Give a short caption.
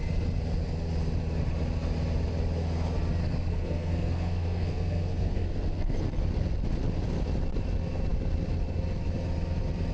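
Engine of a large touring motorcycle running at road speed, heard from the rider's seat with steady wind and road noise.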